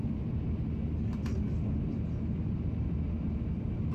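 Steady low rumble of an N700 series Shinkansen running at speed, heard inside the passenger car, with one brief faint click about one and a half seconds in.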